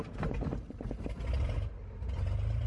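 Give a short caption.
The Cessna 210A's six-cylinder Continental engine starting, heard from inside the cockpit.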